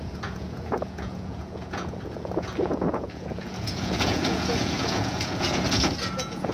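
Hydraulic excavator's diesel engine running steadily while its arm works on an old wooden fishing boat being broken up, with scattered knocks and a louder noisy stretch past the middle.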